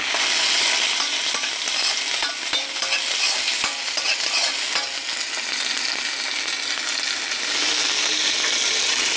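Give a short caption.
Chopped onions and chillies, later with shrimp, sizzling in hot oil in a metal wok and stirred with a spatula.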